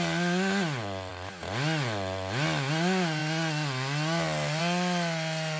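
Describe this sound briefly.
Gas chainsaw cutting through a log at high revs.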